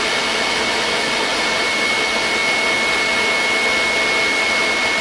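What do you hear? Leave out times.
Stand mixer with a wire whisk running at high speed, whipping chocolate whipped cream in a stainless steel bowl to a stiff peak: a steady motor whine.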